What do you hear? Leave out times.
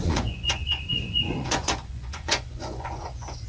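Hand work on a truck fender while fastening a side-mirror mount.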